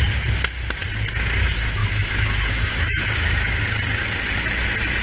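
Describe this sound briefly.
Racing kart engine running at speed, heard through an onboard camera with heavy low wind rumble.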